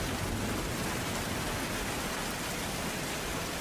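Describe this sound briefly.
Steady rain falling.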